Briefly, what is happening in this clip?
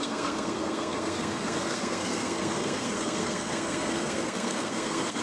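Kysor Johnson HA-250 horizontal bandsaw cutting a 1¼-inch 304 stainless steel bar, with a steady mechanical noise and a steady tone under it. It starts suddenly just after the opening.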